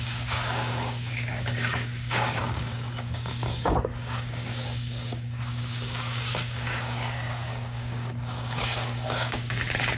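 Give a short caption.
Paper pages of a book being handled, rubbed and scraped: continuous crisp rustling broken by many sharp crackles and taps.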